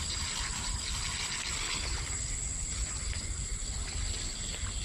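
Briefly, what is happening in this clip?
Spinning fishing reel being cranked to wind in line: a steady fine mechanical ticking.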